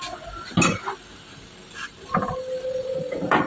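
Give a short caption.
Kitchen tongs and a spatula knocking and clicking against a tawa griddle while egg is spread inside a paratha: a few sharp knocks.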